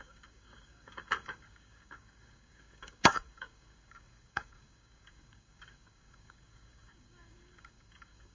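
Handling and movement noise from a firefighter's gear: a few sharp knocks and bumps, the loudest about three seconds in, with light ticks and rustle between.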